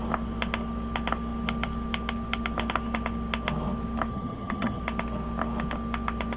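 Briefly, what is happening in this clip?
Typing on a computer keyboard: quick runs of key clicks with short pauses between them, over a faint steady electrical hum.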